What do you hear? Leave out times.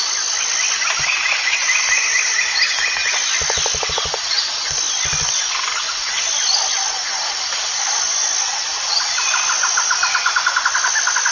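Outdoor nature ambience.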